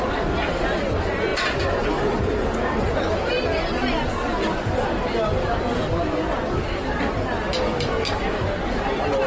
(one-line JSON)
{"title": "Nakasero Market, Kampala, Uganda - Among the traders...", "date": "2010-07-10 07:05:00", "description": "An early morning stroll among the vegetable stalls of busy Nakasero Market… it’s hard to make a way through the crowd; many traders display their merchandise on plastic sheets on the floor, man carrying heavy crates and sacks are rushing and pushing their way through…", "latitude": "0.31", "longitude": "32.58", "altitude": "1181", "timezone": "Africa/Kampala"}